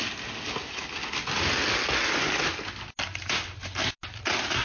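Plastic bag rustling as snack packets are pulled out of it, then crinkly chip bags and wrapped packets set down one after another, with several short, sharp crackles in the last two seconds.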